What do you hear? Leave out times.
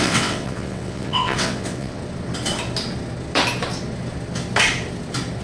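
Scattered light clicks and knocks from hands handling a tourniquet machine's air hoses and fittings.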